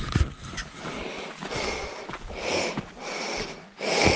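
A person breathing hard through a half-face gas respirator from the exertion of a steep climb, about three loud hissing breaths. There are a few low knocks near the start.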